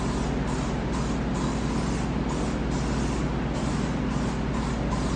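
Aerosol can of Off! insect repellent spraying onto a plastic car headlight lens in a rapid series of short hissing bursts, about two a second, over a steady low hum.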